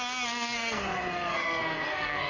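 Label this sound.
RC engine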